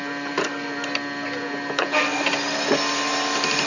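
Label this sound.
nail gun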